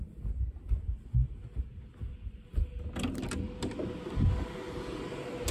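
Low thumps of a camera being carried while walking, then from about halfway a steady fan whir with a faint hum comes in: the cooling fans of a Cisco VG350 voice gateway running on their medium setting. A few sharp clicks are heard as the whir comes in and near the end.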